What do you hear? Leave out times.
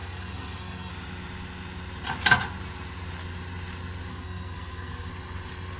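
Excavator's diesel engine running steadily with a low hum.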